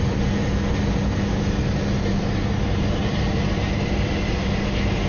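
Steady hum and hiss at an even level, with a constant low tone, and a couple of faint clicks near the end.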